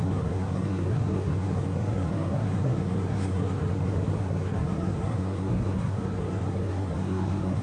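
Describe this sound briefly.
Steady drone of an Embraer E190's GE CF34-10E turbofan engines heard inside the cabin beside the wing during the climb-out, a loud even rush with several low hums held steady underneath.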